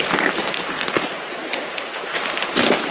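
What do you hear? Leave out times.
Boots stepping on loose desert gravel and rock.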